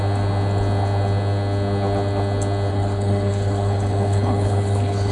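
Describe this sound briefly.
High-current supply transformer giving a steady electrical hum while it pushes about 900 amps through a padlock's steel hasp.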